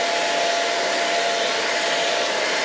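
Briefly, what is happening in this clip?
Handheld hair dryer running steadily, a rushing blow with a steady whine.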